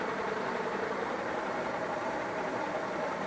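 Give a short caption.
A steady mechanical hum with a few faint held tones in it, even in level throughout, of the kind an idling engine or running machinery makes.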